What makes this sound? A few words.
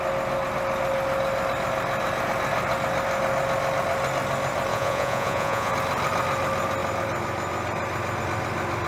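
tractor engine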